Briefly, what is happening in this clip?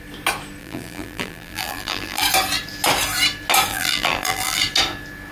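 Metal spoon clinking and scraping against a bowl as its contents are scraped out into a larger bowl: scattered sharp knocks.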